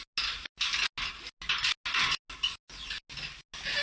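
Pet budgerigars chirping and chattering in their wire cage. The sound is high-pitched and broken up by regular dropouts about four times a second.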